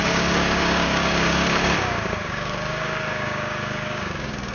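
Small portable petrol generator engine running, with a thin high whine over it. About two seconds in it drops in level and its note shifts, and it tails off toward the end.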